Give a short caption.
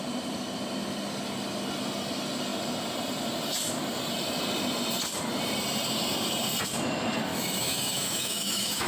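Hino dump truck's diesel engine running as the truck drives toward and past, growing steadily louder as it nears, with a few sharp clicks along the way.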